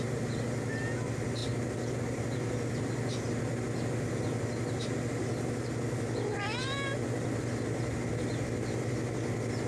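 A domestic cat meows once, about two-thirds of the way through: a single call under a second long that rises and then falls in pitch. A steady low hum runs underneath.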